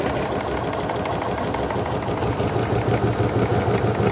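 Juki HZL-009 computerized sewing machine running steadily while stitching decorative patterns, its needle mechanism making an even, rapid mechanical clatter.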